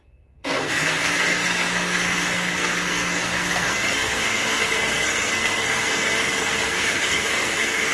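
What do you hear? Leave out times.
Countertop blender grinding raw peanuts in water.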